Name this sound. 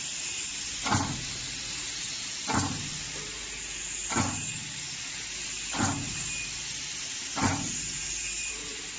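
dough cutter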